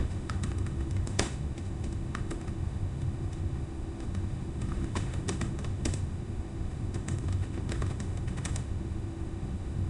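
Computer keyboard typing in irregular bursts of clicks, over a steady low hum.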